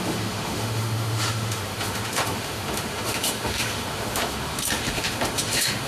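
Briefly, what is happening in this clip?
Saw chain and a 20-inch chainsaw bar being handled: irregular clinks and rattles of chain links, with scattered clicks and knocks, over a low steady hum.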